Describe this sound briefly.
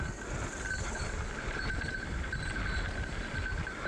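Mountain bike rolling fast down a dirt trail: a dense, rattling rumble of tyres and bike shaking over the rough ground, with a steady high whine over it.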